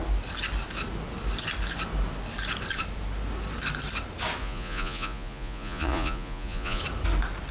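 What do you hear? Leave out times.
Wire bore brush on a cleaning rod scrubbing back and forth through a pistol barrel.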